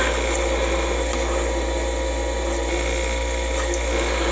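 Steady low electrical hum over quiet room tone, with a couple of faint small ticks about half a second and one and a half seconds in.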